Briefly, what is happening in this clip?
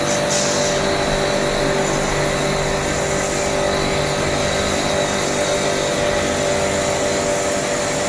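Electric pressure-washer pump running steadily, with the hiss of its water jet spraying into the split AC indoor unit's coil and blower.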